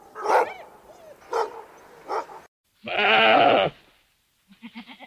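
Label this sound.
dog, deer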